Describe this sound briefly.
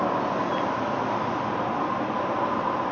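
ASC T-135 rotating tornado siren winding down after being switched off.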